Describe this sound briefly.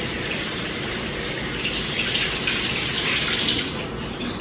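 Kitchen faucet running into the sink while hands are washed.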